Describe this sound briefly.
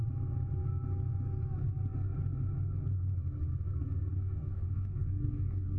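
Scarab powerboat's engine running steadily at low cruising speed, a deep even rumble.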